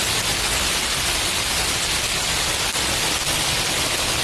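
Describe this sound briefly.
Steady rain falling in a dense, even patter.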